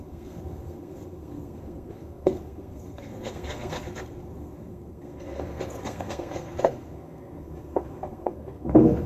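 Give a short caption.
A 26 mm silvertip badger shaving brush scrubbing lather onto a bearded face: a faint, steady bristly scratching.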